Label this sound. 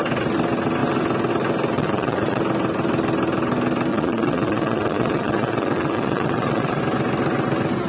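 tractor engine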